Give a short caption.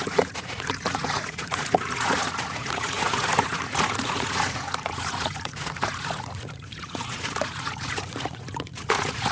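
Grainy red dirt block crumbling in wet hands over a tub of water, with crumbs and wet grit dropping and trickling into the water. It comes as a run of many small crackles and splashes with a few brief pauses.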